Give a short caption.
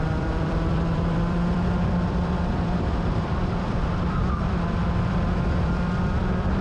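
Rotax Mini Max 125cc single-cylinder two-stroke kart engine heard from onboard, running hard on a lap.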